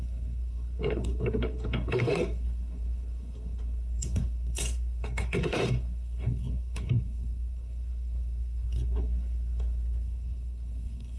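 Handling sounds of tying jute twine around a glass mason jar with a metal pump lid: soft rustling with scattered light clicks and knocks, the sharpest about five and a half seconds in, over a low steady hum.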